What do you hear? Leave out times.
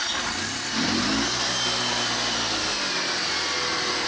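Honda ES6500 generator's two-cylinder engine being key-started on its electric starter.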